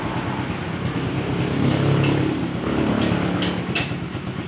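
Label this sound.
motorcycle engine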